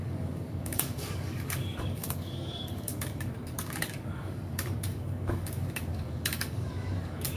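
Rubber bands being stretched around an iPhone XR and snapping against its glass back, heard as irregular sharp clicks over a steady low hum. The bands clamp the newly glued back glass while the adhesive sets.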